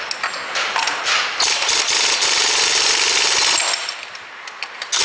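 Pneumatic impact wrench hammering on a front hub centre nut: a few short bursts, then a steady rattle for about two seconds, and one more short burst near the end as the nut comes undone.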